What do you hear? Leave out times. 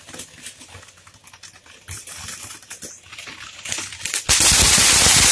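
Dream Flower fountain firework spraying sparks. It starts with a faint hiss.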